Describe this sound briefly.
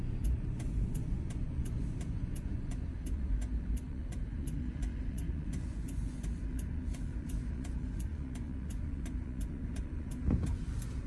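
A pickup truck heard from inside the cab.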